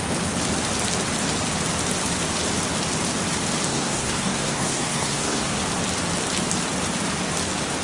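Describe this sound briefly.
Gentle, steady rain falling: an even hiss with faint, scattered drop ticks, holding at the same level throughout.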